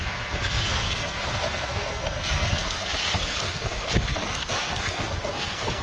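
Wooden dog sled gliding along a snowy trail: runners hissing and scraping over the snow in a steady rush, with wind rumbling on the sled-mounted microphone.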